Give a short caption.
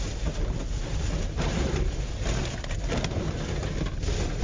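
Plastic rubbish bags and packaging rustling and crinkling, with small knocks, as gloved hands rummage through a full dumpster.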